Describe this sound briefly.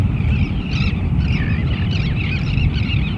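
Many birds calling in the distance, a busy scatter of short chirping calls, over a steady low rumble.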